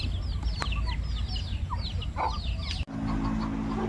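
Desi (native-breed) chickens calling with many short, high, falling peeps in quick succession, and a single sharp click about a second in. About three seconds in the sound cuts abruptly to a steady low hum.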